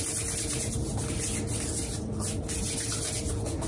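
A person's palms rubbing briskly together, giving a soft, steady dry swishing of quick back-and-forth strokes.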